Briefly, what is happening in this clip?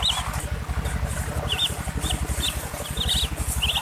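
Muscovy ducklings peeping: many short, high peeps, faint and scattered throughout.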